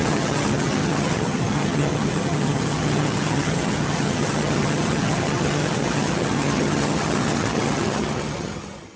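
Whitewater rushing steadily down an artificial slalom canoe channel, fading out near the end.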